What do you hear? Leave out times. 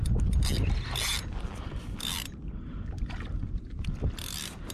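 A large saltwater spinning reel being cranked in short bursts while fighting a fish, its gears whirring with each turn of the handle.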